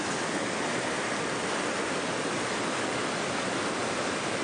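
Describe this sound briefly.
Whitewater rapids of a rocky creek, rushing loudly and steadily.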